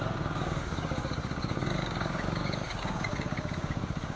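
Motorcycle engines running at low speed, a steady low pulsing with no revving.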